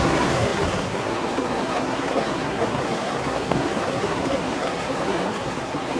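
Small mountain stream rushing over rocks and through riffles: a steady wash of running water.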